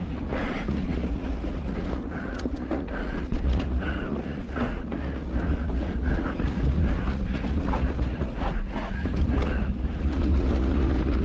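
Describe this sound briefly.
Mountain bike descending a rough, rocky trail at speed: a constant rumble of wind on the microphone and tyres on the ground, broken by repeated thuds and rattles as the bike hits bumps and landings.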